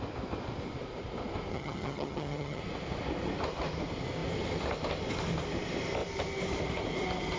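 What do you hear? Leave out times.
JR Kyushu 303 series electric multiple unit running slowly past at close range, its wheels clicking over rail joints. A motor whine falls in pitch as the train slows, over a steady high-pitched squeal.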